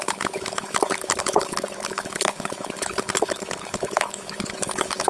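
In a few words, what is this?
computer mouse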